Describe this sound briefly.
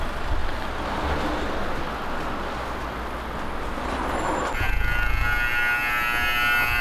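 Steady street and traffic noise with a low hum.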